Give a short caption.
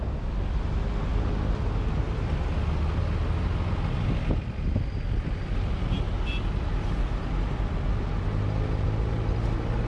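Road traffic and engine noise heard while riding along a busy main road: a steady low engine drone under a dense rush of road noise.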